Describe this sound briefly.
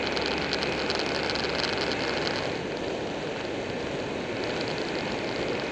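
Buell 1125R V-twin motorcycle under way, its engine running beneath a steady rush of wind and road noise.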